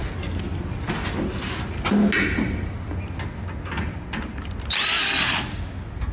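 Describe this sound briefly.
Cordless drill-driver driving screws into the black metal side panel of an electric fireplace insert, the motor run in several short spurts. Knocks and clicks from handling the metal casing come in between.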